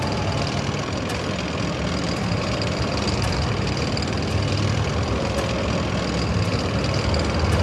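Heavy tank engine running steadily, a low drone with faint clicks about once a second.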